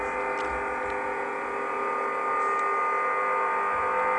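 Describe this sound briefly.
Steady droning hum made of several held tones layered together.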